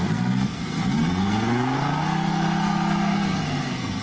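Off-road 4x4's engine revving up under load in deep mud: the pitch climbs from about a second in, holds high for about a second and a half, then drops back near the end.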